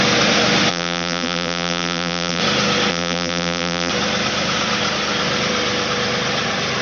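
Tractor engine running steadily as it pulls a single-disc plough through the soil, slowly fading as the tractor moves away.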